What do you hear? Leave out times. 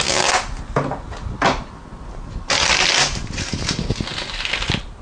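A deck of tarot cards being shuffled by hand: a few short rustles.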